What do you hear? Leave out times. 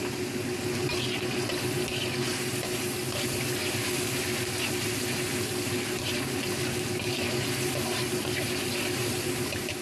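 Chilli paste sizzling as it fries in oil in a wok, with a spatula scraping and tapping the pan as it is stirred, over a steady low hum.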